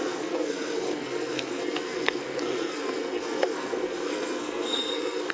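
Steady rushing road noise of a bike riding along a street, with scattered sharp clicks and rattles.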